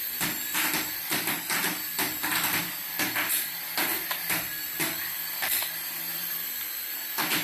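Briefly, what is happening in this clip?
Small coaxial toy RC helicopter's electric motors and twin rotors whirring steadily in flight, with frequent sharp clicks throughout.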